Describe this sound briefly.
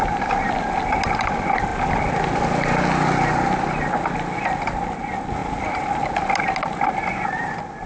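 Muffled wind and road noise on an action camera riding on a mountain bike along a wet road.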